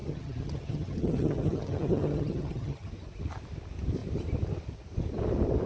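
Wind buffeting the microphone in gusts, swelling about a second in and again near the end.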